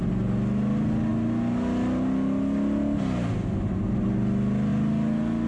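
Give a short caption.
A NASCAR race truck's 900-horsepower engine accelerating, heard from inside the cab.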